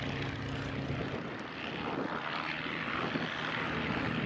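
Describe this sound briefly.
Propeller aircraft engine sound.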